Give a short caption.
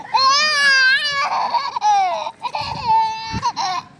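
A young child's high-pitched, crying-like squeals and whines: several drawn-out wavering calls that slide up and down in pitch.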